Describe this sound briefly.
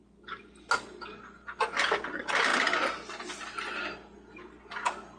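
Small plastic and metal parts of a carousel's motor and rotor assembly being handled and fitted.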